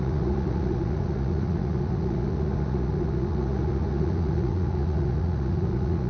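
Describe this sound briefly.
Cabin drone of a Bombardier Dash 8 Q400's Pratt & Whitney Canada PW150A turboprop and six-bladed propeller in flight, heard inside the cabin beside the engine nacelle. It is a loud, steady low hum with a hiss of airflow over it, unchanging throughout.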